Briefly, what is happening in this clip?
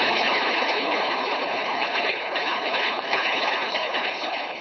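A city bus towing a passenger trailer rolling close past on cobblestones: a loud, steady rumble of tyres on the cobbles and running gear, with small rattles.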